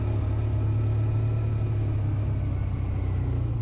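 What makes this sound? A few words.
motorcycle engine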